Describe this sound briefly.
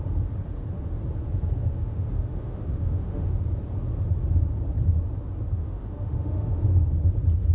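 Car driving on a paved two-lane highway, heard from inside the cabin: a steady low rumble of tyres on the road and the engine running.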